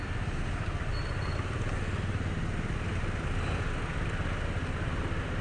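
Yamaha 150cc scooter's single-cylinder engine running steadily while being ridden, a low, even rumble.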